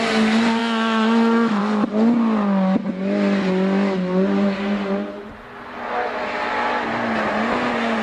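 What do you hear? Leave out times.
Honda Civic touring car's engine running at high revs as it climbs out of a hairpin.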